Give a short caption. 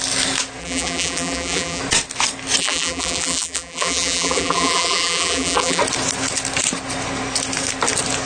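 Clear tape being pulled from a desk dispenser, torn off and pressed onto a plastic case: scattered clicks, crackles and rustles.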